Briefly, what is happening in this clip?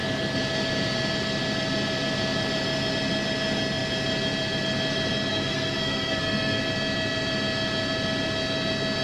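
Helicopter engine and rotors heard from inside the cabin in steady flight: a constant dense drone with a steady high whine on top.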